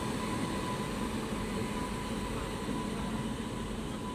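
Indian Railways locomotive rolling past along a station platform: a steady rumble of the train in motion with a constant high hum running through it.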